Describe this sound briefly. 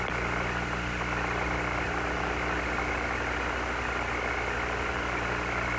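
Steady hiss and hum of the Apollo 17 air-to-ground radio link with no one transmitting.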